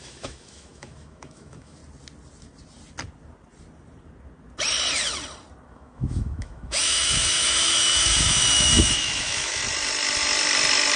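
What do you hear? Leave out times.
Milwaukee battery-powered press fitting tool crimping copper pipe couplings.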